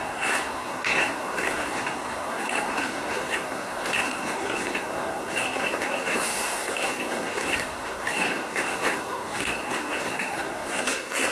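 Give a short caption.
Small hand-cranked wooden automaton mechanism clicking and clattering as it is worked.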